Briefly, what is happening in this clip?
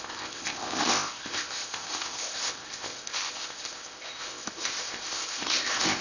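Cardboard shipping box and its packing being pulled open and handled.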